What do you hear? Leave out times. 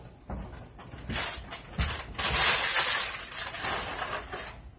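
A metal spoon stirring pasta in a stainless steel saucepan of boiling water, clinking and scraping against the pot in irregular strokes to keep the pasta from sticking.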